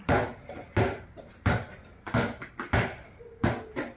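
A handball being dribbled on a tiled floor: six bounces at an even pace, about one every two-thirds of a second.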